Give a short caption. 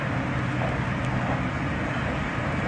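Steady low rumble and hum of an airport terminal's background noise.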